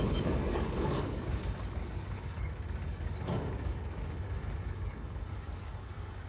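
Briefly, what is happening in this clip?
Diesel farm tractor engine running steadily.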